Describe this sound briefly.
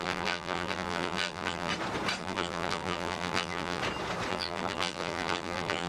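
Fowler tank steam locomotive running on two-foot gauge track, heard from its cab: a steady, dense clatter of wheels and motion that keeps up throughout.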